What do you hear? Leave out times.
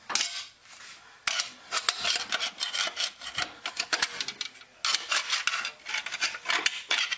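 Tapered steel snap ring being worked into its groove inside a 6R80 automatic transmission case, seating the center support: irregular runs of metallic clicks and scrapes with short pauses between them.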